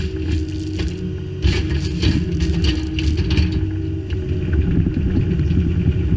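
Kubota U25-3 mini digger's diesel engine running steadily under hydraulic load, heard close up from the machine. Between about one and a half and three and a half seconds in, the stone crunches and clatters as the bucket works the Type 1 stone.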